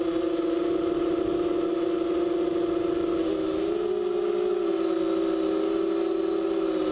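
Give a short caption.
Electric motors and propellers of an FPV drone whining, heard through its on-board camera.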